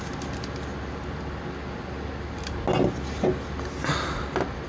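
Handling noise from two plastic toy sonic screwdrivers: about four short clicks and knocks starting about three seconds in, the first the loudest.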